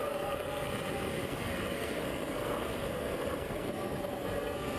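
Supercharged Chevrolet Corvette C6 V8 running steadily under way, heard through a car-mounted microphone buried in heavy wind and road rumble. The engine note holds nearly level throughout.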